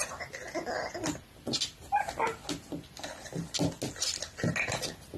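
African grey parrot playing with a small plastic-and-metal desk toy: a string of quiet, irregular clicks and taps from its beak and a plastic piece knocking against the toy's rod and ball, thinning out near the end.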